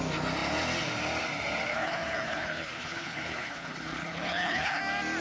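First-generation Chevrolet Camaro SS V8 revving hard while its rear tyres spin in a burnout. A steady high screech starts about one and a half seconds in, drops away, and comes back near the end.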